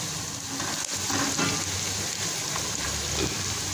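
Sliced onions sizzling in hot oil in a pot, a steady frying hiss, with a sharp click about a second in. A silicone spatula is stirring them through the oil.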